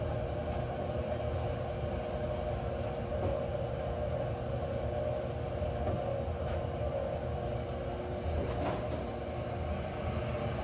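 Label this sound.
stand mixer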